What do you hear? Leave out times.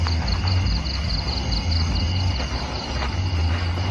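Night insects trilling steadily at a high pitch, with irregular low rumbles and faint knocks from handling close to the microphone.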